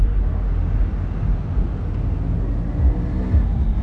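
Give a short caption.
City street ambience: a steady low rumble of traffic with faint voices of passers-by and a few dull bumps.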